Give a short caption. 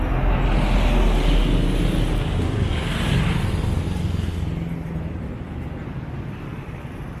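Street traffic.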